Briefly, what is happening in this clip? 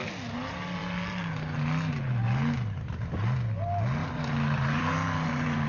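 A lifted mud truck's engine revving hard as it churns through the mud pit: the revs rise and fall several times.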